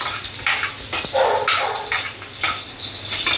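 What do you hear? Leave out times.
Green chillies sizzling in hot oil in a steel kadai, with a steel spoon scraping and knocking against the pan.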